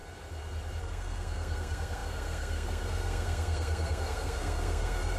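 CSX diesel-electric freight locomotives running slowly past, a deep engine rumble with a faint steady whine over it, growing louder throughout.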